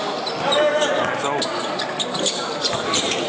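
A basketball bouncing on a hardwood gym court, with repeated sharp bounces and court noise from play, over the voices of players and spectators.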